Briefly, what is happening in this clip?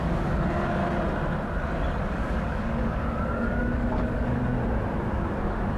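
Steady rumble of cars and trucks in road traffic. A siren wails over it.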